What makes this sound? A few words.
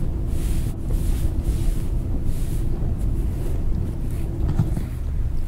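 hair rubbing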